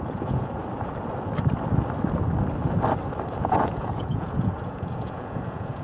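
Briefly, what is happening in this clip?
Unpowered mountain cart coasting fast downhill.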